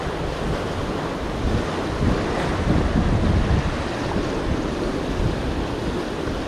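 Ocean surf washing and breaking against the rocks of a jetty, with wind gusting on the microphone as low rumbling buffets.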